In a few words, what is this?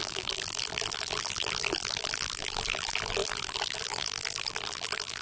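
pouring water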